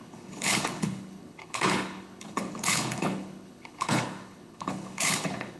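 The hand crank of a 1920s Rapid pinwheel calculator is turned over and over, about once a second. Each turn gives a sharp clack of metal mechanism, and the gearing runs figures into the accumulator register.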